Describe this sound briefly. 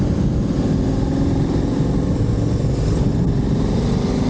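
Motorcycle engine running while riding, its pitch rising and falling with the throttle over a steady rush of wind and road noise.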